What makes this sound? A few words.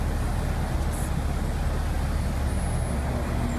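car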